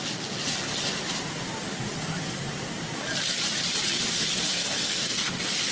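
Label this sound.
fountain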